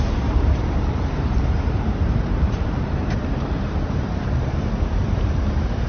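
City street ambience: a steady low rumble of traffic, with a few faint high ticks.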